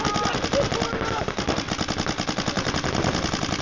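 Paintball markers firing in rapid, continuous strings, many sharp shots a second.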